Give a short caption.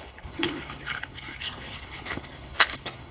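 Dry wooden kindling splinters knocking and clattering as they are set by hand into an iron fire bowl: a series of sharp, irregular knocks with light rustling of wood between them.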